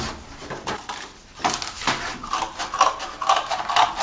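Corrugated cardboard being folded and worked on a tabletop: a run of crackles, scrapes and small knocks that grows denser about one and a half seconds in.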